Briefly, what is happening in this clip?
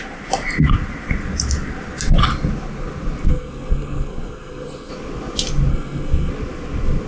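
Irregular clicks and knocks on a clear plastic tub, with low rumbling handling noise.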